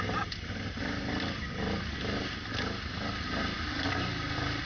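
ATV engine running steadily, with a few short knocks over it.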